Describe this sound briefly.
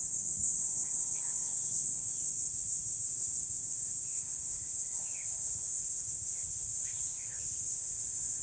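Early-morning outdoor ambience: a steady high-pitched drone of insects.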